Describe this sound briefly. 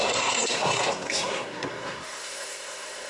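A mill spindle drives a step-ground drill bit through the wall of a steel pipe.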